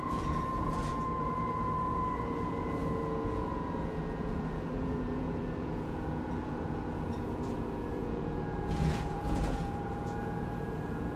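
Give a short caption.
Transbus Trident double-decker bus heard from inside while under way: the diesel engine and driveline run steadily under road rumble, with a high whine that slowly rises and falls in pitch.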